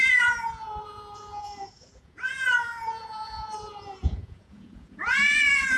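Cats caterwauling at each other in a territorial standoff: three long, drawn-out yowls, each sliding slowly down in pitch, the first at the start, the next about two and a half seconds in, and the last near the end.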